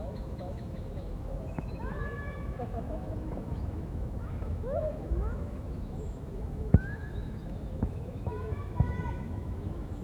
Palace Park, Am Schloßpark, Berlin, Germany - 2 days of Covid-19 lockdown: park in bright sun, biting cold
2 days after the Covid-19 restriction have banned meetings of more than 2 people, except families living together. Gone are the large groups of teenagers and 20 somethings socializing. Now it's single people huddled against the wind or mum/dad kicking a football with a young son (no daughters to be seen). But maybe this is partly because it's so cold. Birds are singing less than a few days ago. And during recording no planes flew overhead (the park is directly below the Tegel flight path and normally one passes every 3 or 4 minutes).
Deutschland